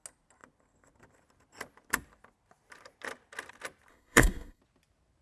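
Metal clicks and rattles of a door-knob lockset as the knob is worked onto its spindle against the rose, with one loud clack about four and a half seconds in.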